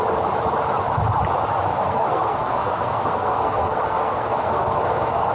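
The faint, steady hum of a small RC foamboard plane's brushless electric motor and 6x4 propeller in flight at a distance, over a steady outdoor hiss.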